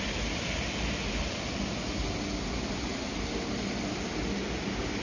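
Steady rush of river water pouring over a small stone weir.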